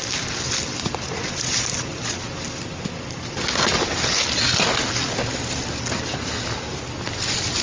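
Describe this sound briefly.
Bare hands digging and sifting through dry, crumbly garden soil to pull potatoes out, with irregular rustling scrapes and small clicks of clods and stones.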